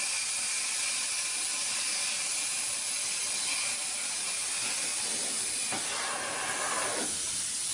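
Hypertherm Powermax45 plasma cutter cutting through a car's steel quarter panel: a steady hiss of the air-plasma arc, with a brief falling sound near the end.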